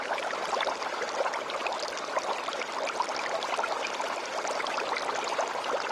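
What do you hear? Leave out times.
Aquarium water pouring and bubbling steadily, a dense, even splashing trickle.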